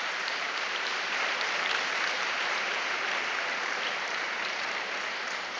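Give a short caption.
Audience applauding in a large concert hall.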